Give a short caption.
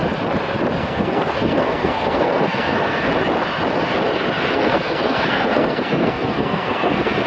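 Turbofan engines of a jetBlue Airbus A320-family airliner at takeoff power: a loud, steady jet roar through the takeoff roll and liftoff.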